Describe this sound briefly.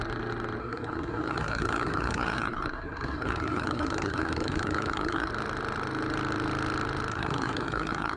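Motorcycle engine running steadily while riding along a road, its pitch shifting a little with the throttle.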